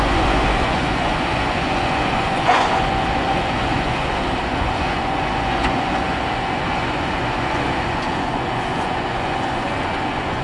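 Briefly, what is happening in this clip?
Tractor engines running steadily as the tractors work a silage pit, with a few sharp knocks now and then.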